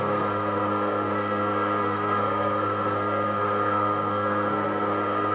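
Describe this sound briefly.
Steady electrical hum made of several constant tones over a faint hiss, unchanging throughout.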